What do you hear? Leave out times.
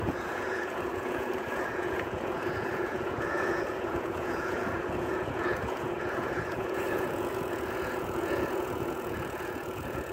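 Loaded touring bicycle rolling along a rural road, with steady tyre and frame noise as it passes from pavement onto gravel.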